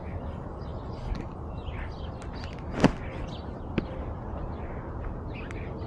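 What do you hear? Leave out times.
Small birds chirping.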